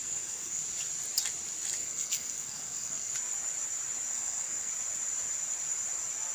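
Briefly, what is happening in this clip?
A steady, high-pitched insect chorus, like crickets, carrying on without a break, with a few short sharp clicks scattered through it.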